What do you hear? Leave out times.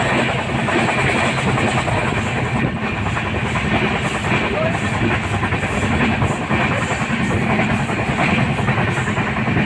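Indian Railways passenger train running along the track, heard from beside an open door or window of one of its coaches: a steady, loud din of wheels on the rails and the rattle of the carriages.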